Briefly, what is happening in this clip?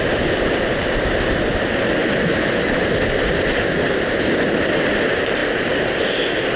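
Sea surf washing and breaking against shoreline rocks, a steady rush of water with wind buffeting the microphone.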